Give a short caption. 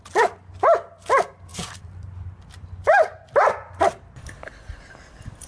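A dog barking in short single barks, about nine in all: six in quick succession, a brief pause.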